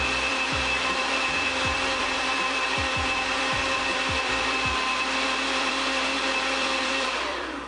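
Electric kitchen blender running steadily, then winding down with a falling pitch near the end.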